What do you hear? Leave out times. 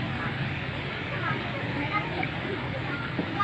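Indistinct voices of people talking at a distance over a steady background noise.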